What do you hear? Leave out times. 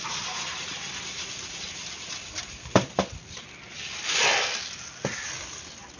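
Wheat grain pouring in a steady hiss from a reed winnowing tray onto cloth and sacking as it is winnowed.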